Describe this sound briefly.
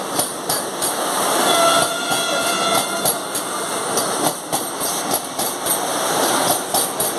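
Vande Bharat electric trainset rolling past close by, a steady rush of noise from the passing coaches with frequent clicks of wheels over rail joints.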